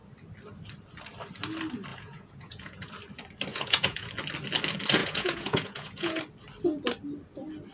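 Plastic snack wrapper crinkling in a toddler's hands, a dense crackle that is heaviest from about three and a half to six and a half seconds in. Near the end comes a short, rising vocal sound from a toddler.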